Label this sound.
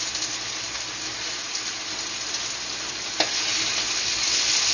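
frying food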